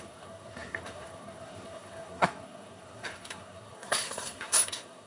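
A few sharp clinks and knocks of dishes and utensils being handled in a kitchen: one single knock about halfway through, then a quick cluster of clatter about four seconds in.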